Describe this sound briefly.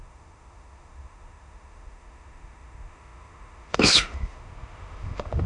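A golf club swung at a ball on the tee.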